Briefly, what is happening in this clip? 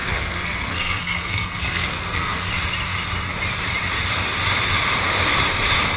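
Steady rush of wind buffeting the microphone and water hissing and spraying off a water ski while being towed at speed behind a ski boat, with a low rumble throughout.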